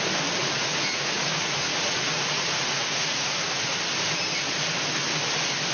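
Water falling steadily onto a wooden water wheel, a continuous splashing rush as the weight of the water turns the wheel.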